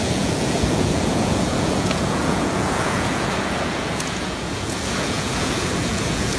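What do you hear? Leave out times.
Ocean surf breaking and washing up a sand beach.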